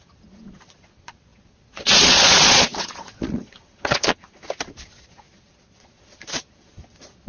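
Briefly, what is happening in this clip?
Handling noises around a pineapple tin.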